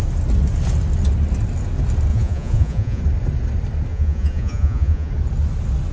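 Steady low rumble of a Toyota car driving, heard from inside the cabin.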